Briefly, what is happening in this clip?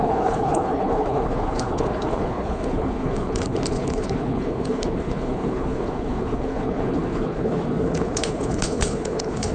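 Shin Bundang Line subway train running steadily, heard from inside the carriage as a loud, even rumble with a low hum. Light clicks and rustles come from a plastic lollipop toy capsule and its wrapper being handled and opened.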